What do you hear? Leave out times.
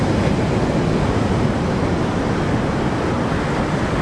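Pacific Ocean surf breaking and washing up a sandy beach.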